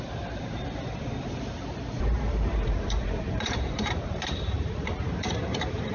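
Combination dial of an old iron safe being turned by hand, giving a string of about eight irregular sharp clicks over a low handling rumble.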